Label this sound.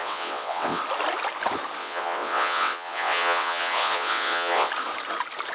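water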